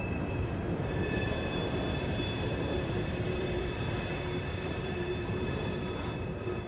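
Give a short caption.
Freight car wheels squealing against the rail as the train rolls through a curve: a steady high-pitched squeal throughout.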